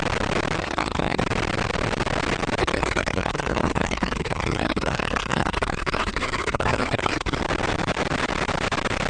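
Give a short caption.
Freefall wind rushing over a body-worn camera's microphone: a loud, steady, unbroken noise.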